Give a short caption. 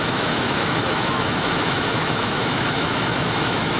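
Steady cabin noise of a Boeing 757-200 on approach: jet engine and airflow noise heard from inside the cabin.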